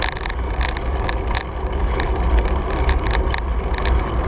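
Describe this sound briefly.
Wind buffeting the microphone of a camera on a moving bicycle, a steady rumble with the tyres on pavement, broken by frequent small clicks and rattles from the bike over bumps in the path.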